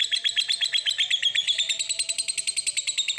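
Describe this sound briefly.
Lovebird 'ngekek' call.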